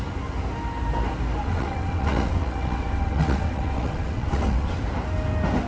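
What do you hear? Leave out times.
A train running at speed, heard from inside the carriage: a steady low rumble with occasional sharp clicks of the wheels over the rails.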